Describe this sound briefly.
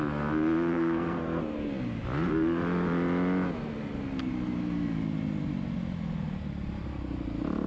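2022 Honda CRF250R's single-cylinder four-stroke engine at full race use, revving up and dropping back over and over as the bike accelerates, slows and accelerates again around the dirt track.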